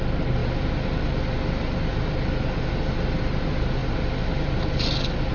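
A car engine idling with a steady low hum. A brief soft hiss about four and a half seconds in.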